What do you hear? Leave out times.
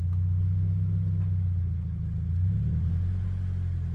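A car engine runs low and steady as the car's tyre rolls over objects on asphalt. Sharp cracks and crunching sound as they break under it.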